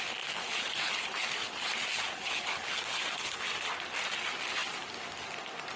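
Disposable plastic gloves crinkling, with small clicks from a bamboo rolling mat, as hands squeeze and roll a gimbap roll.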